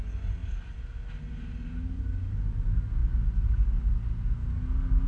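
Subaru Outback driving through soft sand, heard from inside the cabin: a heavy low rumble of engine and running gear. It eases about half a second in, then builds again, with the engine note rising twice.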